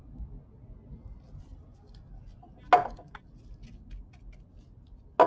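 Two sharp clinks, about two and a half seconds apart, of a spatula knocking against a beaker as thick serum is scraped out into a cosmetic jar, with faint small ticks between.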